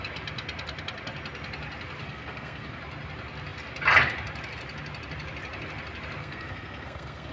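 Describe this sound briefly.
Boat engine running at a slow, steady thudding beat.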